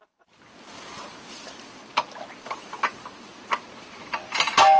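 Steel hardware being handled and fitted: a few sharp, irregular metallic clicks and knocks, then a louder clang near the end that rings briefly.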